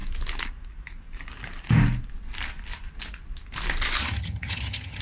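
Clear plastic packaging bags crinkling and rustling as they are handled and unwrapped, with a single sharp thump about one and a half seconds in.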